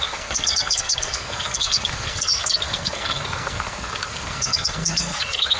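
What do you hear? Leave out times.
European goldfinch singing: long runs of fast, high twittering and chirping notes, coming in bursts with short gaps.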